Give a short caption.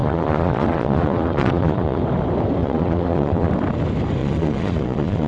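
Wind buffeting the microphone on a moving motorcycle, with the engine and road noise running underneath.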